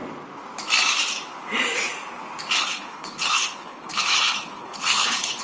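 Remote-control cobra toy moving across a tile floor. Its small motor and plastic body segments clatter in short bursts a little under a second apart, starting about a second in.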